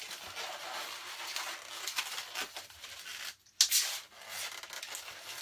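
Latex 260 modelling balloons rubbing against each other and the hands as they are twisted and wrapped together, with a short, sharper rub just before four seconds in.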